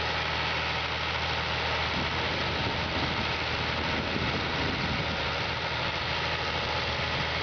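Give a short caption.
John Deere 2840 tractor's 6329DL six-cylinder diesel engine running steadily at low revs, near idle, as the tractor drives slowly along.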